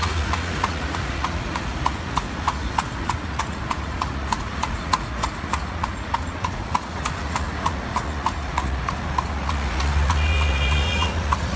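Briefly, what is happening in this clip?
A carriage horse's hooves clip-clopping on a paved road in a steady, even rhythm as it pulls a horse-drawn carriage, over a low rumble of wheels and traffic.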